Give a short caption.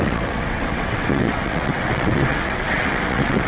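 Wind buffeting the microphone: a steady rushing noise with uneven low gusty thumps.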